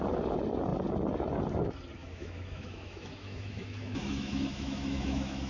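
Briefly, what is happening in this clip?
Riding rice transplanter's engine running steadily.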